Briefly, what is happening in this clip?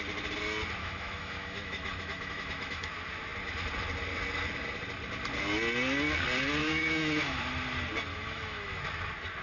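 Several dirt bike engines revving as they ride up and past, pitch climbing and dropping through the gears.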